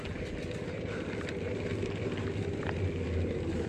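Mountain bike on a steep dirt climb: steady rumbling wind and ride noise on the microphone, with a crackle of tyres on loose ground and a few small clicks.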